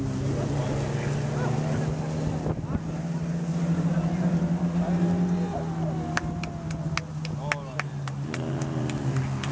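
Small stock-car engines running on a dirt oval during a race: a steady drone with revs rising and falling as the cars pass. A run of sharp clicks comes in the second half.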